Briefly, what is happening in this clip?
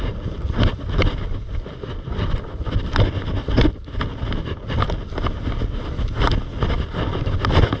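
Skis scraping and sliding over packed, lumpy snow, with wind buffeting the microphone as a low rumble.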